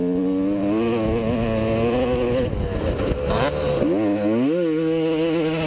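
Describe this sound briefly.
Yamaha YZ125's single-cylinder two-stroke engine, heard on board, revving up and dropping back over and over as the bike accelerates, shifts and slows, its pitch sweeping up and down repeatedly.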